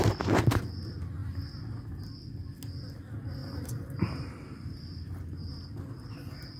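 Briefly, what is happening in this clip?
Tortoises biting and chewing shredded raw butternut and pumpkin from a tray.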